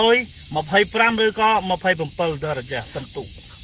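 A person speaking, with short pauses between phrases.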